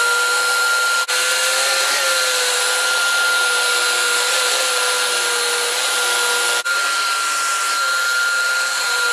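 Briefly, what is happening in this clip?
BOREAS handheld UV mattress vacuum running at its fixed maximum suction on a bed sheet, with its motor and spinning beater brush roll.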